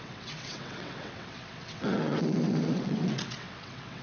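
A breath into a handheld microphone held close to the mouth, a soft noisy rush starting about two seconds in and lasting about a second and a half.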